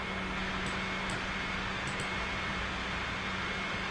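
Steady background hiss with a faint low hum, the recording's room and microphone noise, with a few faint clicks about a second and two seconds in.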